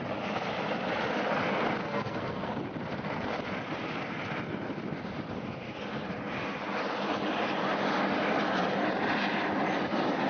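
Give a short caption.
Navy SH-3 Sea King helicopter flying close by, its rotor and twin turbine engines making a steady noise.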